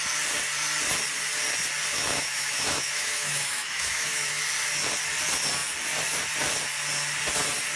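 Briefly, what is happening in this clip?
A 4.5-inch angle grinder with a 40-grit flap disc starting up.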